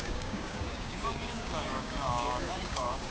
Tokio, Chiyoda district, Imperial Palace East Garden - japanese excursion
passing by a group of Japanese tourists visiting the gardens, heavy rain.